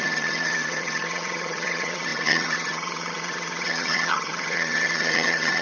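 JCB 3DX backhoe loader's diesel engine running steadily while the backhoe arm works, with a high whine over the engine drone that dips briefly about four seconds in. There is a single knock about two seconds in.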